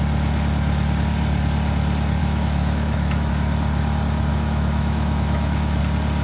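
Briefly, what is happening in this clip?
Motor-driven grain mill running steadily while grinding finger millet into flour: a constant machine drone with a steady low hum.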